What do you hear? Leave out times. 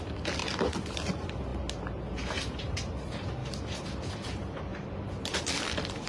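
Clear plastic wrap crinkling as it is handled.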